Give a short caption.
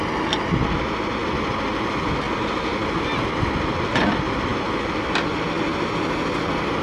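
JCB 3DX backhoe loader's diesel engine running steadily under load while the backhoe arm digs and swings a bucket of soil, with a few sharp metallic knocks from the arm and bucket.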